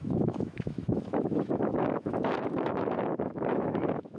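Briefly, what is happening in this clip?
Wind buffeting the camera microphone in uneven gusts.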